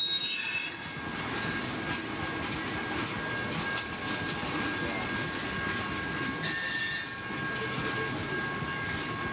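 CSX freight train's cars rolling past through the crossing: a steady rumble and clatter of wheels on rail, with a continuous high-pitched squeal and a brief sharper wheel squeal about seven seconds in.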